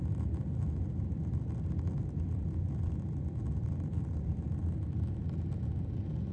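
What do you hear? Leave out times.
Boeing 747 heard from inside the cabin: a steady, loud low rumble of its engines and rolling wheels as the jet moves along the runway.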